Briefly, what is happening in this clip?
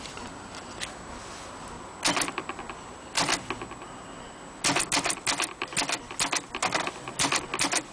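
Keys being struck on a Corona Standard manual typewriter, the typebars clacking in quick irregular runs.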